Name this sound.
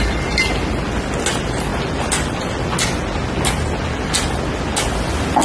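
chewing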